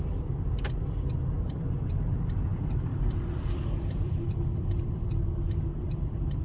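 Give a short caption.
Car interior while driving: steady tyre and engine rumble.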